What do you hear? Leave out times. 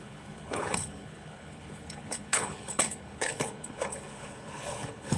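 Handling noise.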